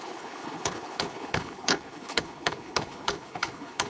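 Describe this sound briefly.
A stream runs steadily over rocks.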